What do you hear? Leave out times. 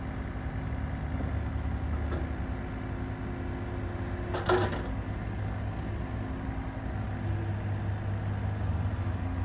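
Kobelco mini excavator's diesel engine running steadily while the hydraulics work the boom, arm and bucket.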